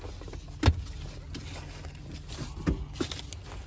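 Steady low rumble of a moving Toyota taxi heard from inside the cabin, with two sharp knocks, about half a second in and about two and a half seconds in, and short rustling as a wallet is handled near the microphone.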